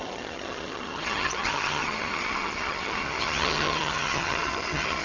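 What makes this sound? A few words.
drone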